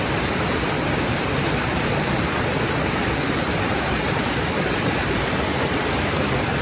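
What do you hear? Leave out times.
Steady rush of flowing water, an even hiss without breaks or changes.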